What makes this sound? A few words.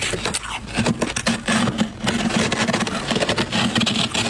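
spoon scraping frost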